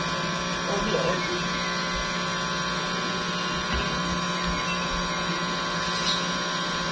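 Steady electrical hum made of several fixed tones, unchanging in level, like a mains-powered appliance or motor running.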